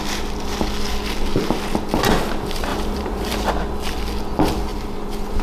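Plastic cling wrap crinkling and rustling as it is wound by hand around the bases of deer antlers, with a few sharper crackles, over a steady low hum.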